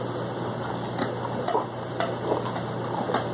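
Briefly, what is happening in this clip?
Dog gnawing a frozen beef knuckle bone: irregular small clicks and scrapes of teeth on hard bone.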